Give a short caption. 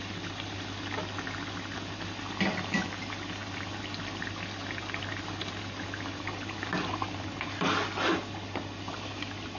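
Mutton curry gravy bubbling steadily as it simmers in a pot.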